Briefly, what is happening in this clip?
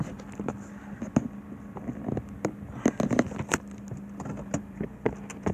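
Handling and wind noise on a handheld phone's microphone.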